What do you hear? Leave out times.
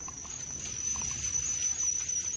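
Horse hooves clip-clopping on a road as the horse is ridden.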